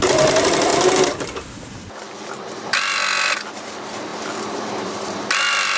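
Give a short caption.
Industrial lockstitch sewing machine stitching in short bursts.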